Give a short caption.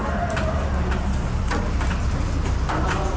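Roosters crowing now and then.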